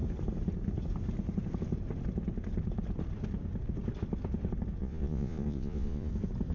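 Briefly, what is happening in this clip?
Kamp Rite tent cot's rainfly and nylon walls flapping and rattling in strong, gusting wind, a loud, continuous racket with a low rumbling flutter.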